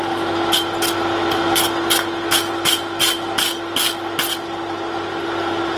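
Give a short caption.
Hand hammer striking red-hot wrought iron on an anvil, each blow with a short ring.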